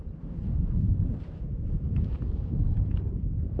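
Wind buffeting the microphone, a rough low rumble, with a few faint ticks.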